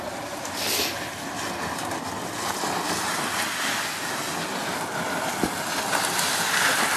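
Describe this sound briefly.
Plastic sled base of a pop-up ice shanty scraping and grinding as it is dragged across lake ice, with a few knocks along the way.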